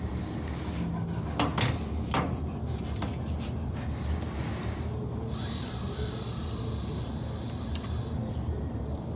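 Small electric motors of a 1:16 CAT RC model excavator whining high-pitched as the boom and bucket are worked. The whine starts about halfway through, stops briefly and comes back near the end; a few light clicks come earlier.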